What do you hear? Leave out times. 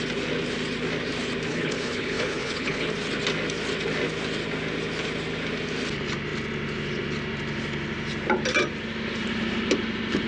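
Semi truck's diesel engine idling steadily.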